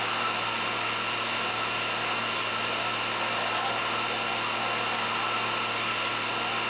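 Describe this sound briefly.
Steady machine hum and hiss with a few constant tones, unchanging throughout.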